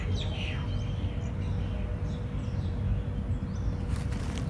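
Outdoor ambience: a steady low rumble with small birds chirping faintly, and a brief rustling noise about four seconds in.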